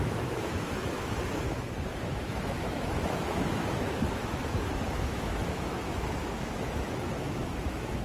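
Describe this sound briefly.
Small waves breaking and washing in the shallows of the Gulf, a steady surf hiss, with gusts of wind buffeting the microphone.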